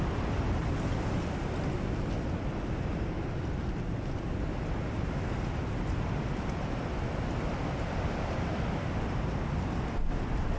during storm
the city, the country & me: march 7, 2013
Mecklenburg-Vorpommern, Deutschland, European Union